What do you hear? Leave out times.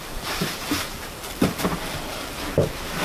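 Dried, crumbled nettle leaves being scooped by gloved hands from a plastic tub into cloth bags.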